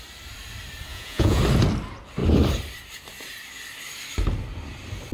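BMX bike riding the ramps: tyres landing and rolling across the ramp surfaces in several loud passes, with a sharp knock a little after five seconds in.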